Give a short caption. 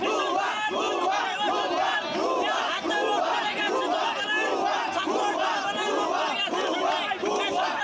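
A large crowd of protesting men shouting together, many raised voices overlapping without a break.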